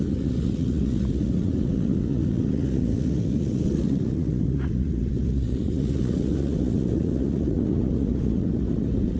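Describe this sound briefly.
Strong wind rumbling steadily on the microphone, loud and low, over the wash of surf breaking on the rocks, which swells now and then.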